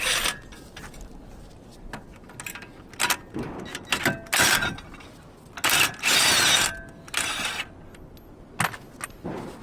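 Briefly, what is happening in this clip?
Steel hand tools and brake parts clinking and knocking: a socket and breaker bar working the lower caliper bracket bolt and the heavy bracket being handled.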